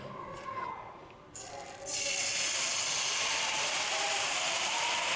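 Thin rice-flour batter poured onto a hot iron tawa, sizzling steadily from about one and a half seconds in.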